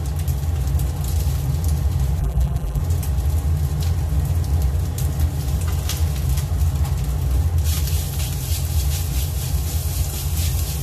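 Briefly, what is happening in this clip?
Fried rice sizzling in a frying pan as it is stirred and turned with a wooden spatula, over a steady low hum.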